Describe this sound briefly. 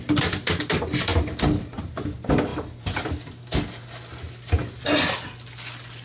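Plastic bottles and cleaning supplies knocking and clattering as they are rummaged through in a cabinet under a bathroom sink, a quick irregular run of knocks, over a steady low hum.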